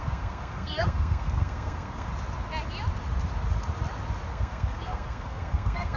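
A young dog whining in a few short, rising cries, over a steady low rumble of wind on the microphone.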